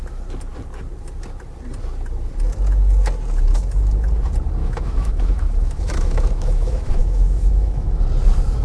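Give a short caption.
A car driving slowly, heard from inside the cabin.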